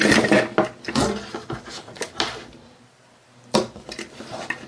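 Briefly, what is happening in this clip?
Hands handling small parts on a table: wires, the plastic vacuum-cleaner housing and switch. The sound is irregular clicks, taps and light plastic clatter.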